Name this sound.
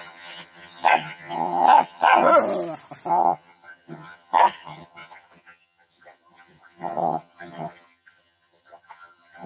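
dog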